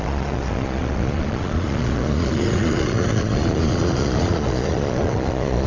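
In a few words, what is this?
ambient noise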